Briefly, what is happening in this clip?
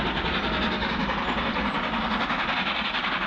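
Three-cylinder LMS Jubilee 4-6-0 steam locomotive working hard as it pulls away with its train, its exhaust beats mixed with the running noise of the train, getting a little louder as it comes closer.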